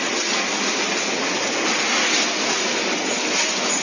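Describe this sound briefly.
Multihead weigher running with frozen chicken legs: a steady, loud clatter and rattle of pieces in the stainless steel hoppers.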